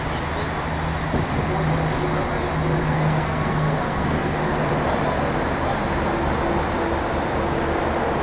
Gerald Ford Freeway, South Haven, Michigan, USA - Gerald Ford Freeway
Ambient recording from packraft while floating the Black River and passing under Gerald Ford Freeway.
Michigan, United States, 20 July 2021, ~12:00